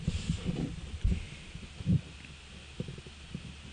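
A few faint, irregular low thumps over a quiet steady hum.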